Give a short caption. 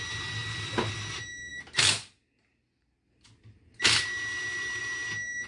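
Ryobi cordless drill spinning a socket to snug down cylinder-head bolts.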